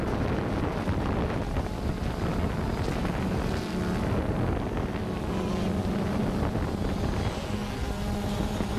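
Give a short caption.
Quadcopter drone's propellers and motors humming steadily, their pitch shifting now and then as the drone manoeuvres, with wind noise on the microphone.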